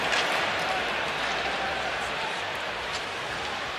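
Hockey arena crowd murmur carried on the game broadcast, a steady wash of noise that eases slightly, with a faint click or two from the ice.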